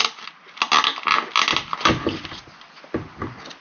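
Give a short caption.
Nylon zip ties (tie wraps) being pulled tight through their ratchet heads, a run of short rasping zips, with light plastic handling noise from the 3D-printed housing they fasten to.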